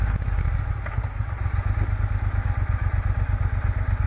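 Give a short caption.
Triumph Bonneville T120's parallel-twin engine running steadily under way, its pitch wandering gently with road speed.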